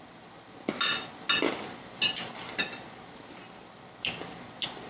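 A fork clinking and tapping against a metal food tray: a quick run of sharp clinks in the first few seconds, then two more about half a second apart near the end.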